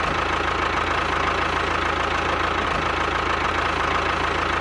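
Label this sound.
motor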